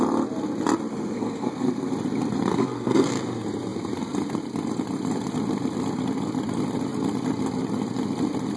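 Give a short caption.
Harley-Davidson V-twin drag motorcycles idling and revving at the starting line.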